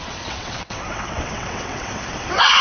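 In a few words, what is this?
macaw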